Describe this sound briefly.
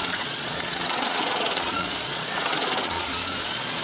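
Wood chipper shredding logs: steady, loud grinding machine noise with a regular repeating pulse.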